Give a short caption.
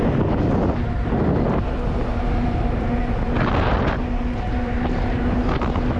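Wind rushing over the microphone while a 3000 W 48 V electric dirt bike climbs a steep hill under throttle, its motor giving a faint steady whine.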